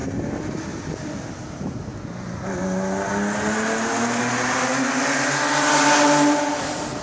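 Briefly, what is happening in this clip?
Porsche 911 SC's air-cooled flat-six accelerating hard toward and past under a concrete overpass.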